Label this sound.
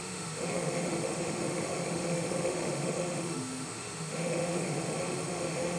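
CNC lathe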